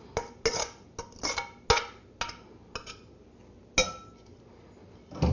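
A metal spoon knocking and scraping drained shredded cabbage out of a stainless steel colander into a stoneware mixing bowl: a run of sharp clinks, two or three a second, then one ringing knock about four seconds in. A duller thump comes near the end.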